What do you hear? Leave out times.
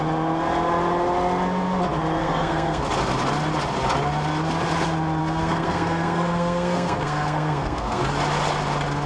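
Ford Fiesta rally car's engine heard from inside the car, held at high revs at full speed.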